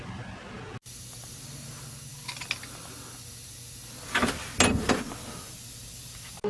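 Steady hum inside a sandblast cabinet, with a few light clicks and then a louder clatter of rusty metal bellows nozzle parts being set down on the cabinet's metal grate. Near the end the sandblaster starts up with a sudden steady hiss and hum.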